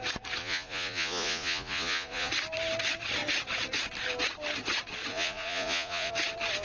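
Cross-cut handsaw cutting through a fallen log in quick, even back-and-forth strokes.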